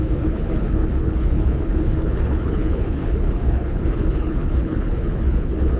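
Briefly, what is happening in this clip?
Steady low rumble with a faint hum, the background noise of a large indoor space, with no distinct events.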